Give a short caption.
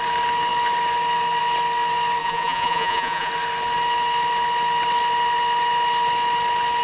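A lathe running steadily while a 3/8-inch drill bit in the tailstock bores through a spinning cast Alumilite resin pen blank, with a steady whine over the noise of the cut.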